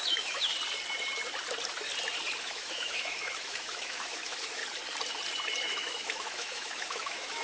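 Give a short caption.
Steady rain with water trickling and dripping, and short high chirps now and then throughout.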